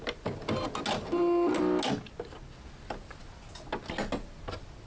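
Domestic sewing machine whirring briefly for about a second as the seam is locked off and the thread cut, with light clicks of the mechanism and handling around it.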